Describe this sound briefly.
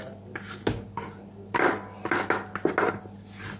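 Thick, seeded bread dough being scraped out of a bowl into a metal loaf tin: soft scattered scrapes and taps.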